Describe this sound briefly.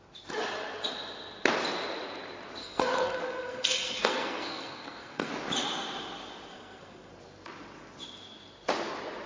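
Tennis rally in an indoor hall: about a dozen sharp racket strikes and ball bounces, each ringing briefly in the hall.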